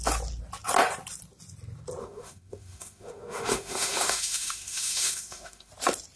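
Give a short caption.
Cardboard phone box and bubble wrap handled: irregular rustling and scraping.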